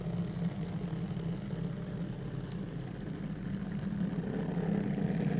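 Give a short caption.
N-scale model freight train running on the layout.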